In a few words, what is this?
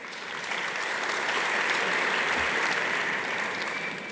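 applause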